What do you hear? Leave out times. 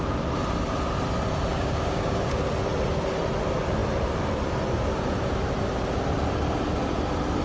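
Oldsmobile 3.5-litre Twin Cam V6 idling steadily.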